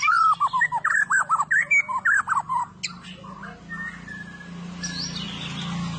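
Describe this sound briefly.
White-rumped shama of the Bornean type (murai batu Borneo) singing in its cage: four loud bursts of rapid, rich whistled phrases that sweep up and down, with softer single whistles between them.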